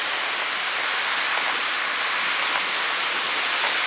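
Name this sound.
ambient noise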